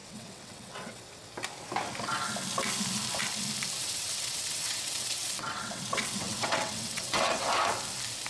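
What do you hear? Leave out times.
BALMUDA toaster at work: sharp clicks and knocks as the door is shut and the timer dial turned.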